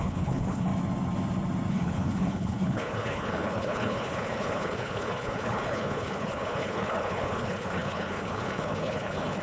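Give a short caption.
Diesel engines of large John Deere farm tractors and a combine harvester running steadily at a corn harvest. The engine note shifts abruptly a few times.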